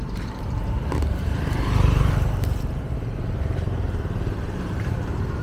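Street traffic: a small motorbike's engine passing close, loudest about one and a half seconds in, over a steady low traffic rumble.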